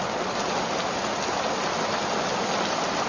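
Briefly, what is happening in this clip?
Heavy rain falling steadily on the pavement of a parking lot.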